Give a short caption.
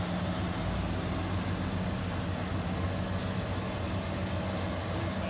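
Kubota combine harvester's diesel engine running with a steady low hum.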